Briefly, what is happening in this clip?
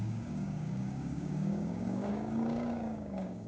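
Pickup truck engines revving hard under load, including a Ford Super Duty churning through water and mud, in short clips with abrupt cuts between them.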